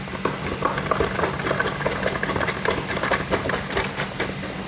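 Irregular small clicks and metallic taps from gaming-chair bolts being hand-threaded and tightened into their holes, over a steady low hum.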